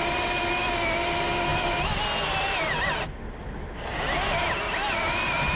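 Milwaukee battery chainsaw whining steadily at full speed. About two and a half seconds in, its pitch sags and it cuts out for about a second, then it whines back up to speed and runs on.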